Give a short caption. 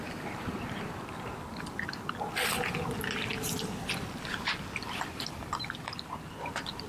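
A Doberman chewing and crunching through a whole raw chicken with feathers on, in a rapid run of sharp crunches.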